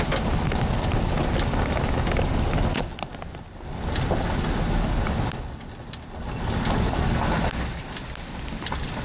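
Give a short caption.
Vehicle driving slowly up a gravel road, heard from inside the cab: a steady low rumble of engine and tyres, with gravel crunching and popping under the tyres and small rattles in the cabin.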